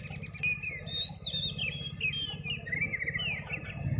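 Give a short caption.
White-rumped shama singing.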